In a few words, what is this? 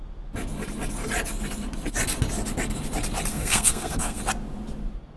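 pen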